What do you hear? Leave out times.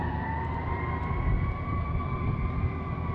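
Emergency vehicle siren on approaching fire-rescue apparatus.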